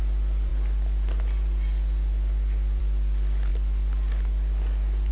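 Steady low electrical mains hum with a stack of even overtones, constant in level throughout, with a few faint clicks.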